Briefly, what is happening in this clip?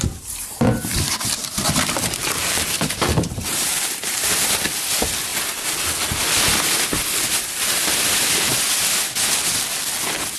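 Plastic wrapping crinkling and rustling as a boxed alloy wheel is unwrapped by hand, with cardboard and packaging being handled.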